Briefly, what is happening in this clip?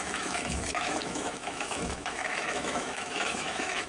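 A utensil scraping fried onions out of a frying pan into a pot of boiling soup.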